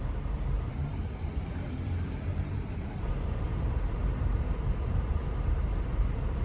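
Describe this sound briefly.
Steady low rumble of a car idling, heard from inside the cabin with the driver's window open.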